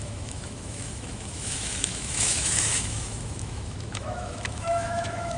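Beagles baying on a rabbit's trail, several drawn-out bawls at different pitches overlapping, starting about four seconds in. The baying is faint.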